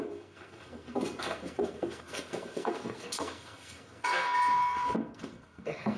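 Puppies moving about in a plastic tub, giving irregular clattering knocks and bumps. About four and a half seconds in, a puppy gives a short, high, steady whine lasting just under a second.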